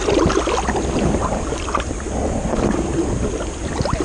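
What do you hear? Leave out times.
Scattered small clicks and rustles of hands handling a channel catfish and working the hook out of its mouth, over a faint low rumble.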